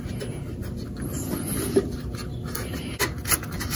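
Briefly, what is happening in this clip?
Hex nuts being threaded by gloved hand onto the ends of trailer axle U-bolts: faint small metallic clicks and scraping.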